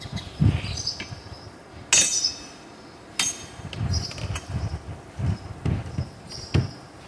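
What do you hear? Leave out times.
Clinks, knocks and sharp clicks of a portable trim router and its metal base plate being handled and fitted together on a wooden workbench; the router is not running.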